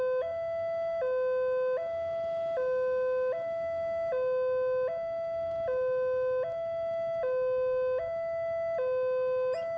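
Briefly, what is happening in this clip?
Railway level-crossing warning alarm sounding from its pole loudspeaker.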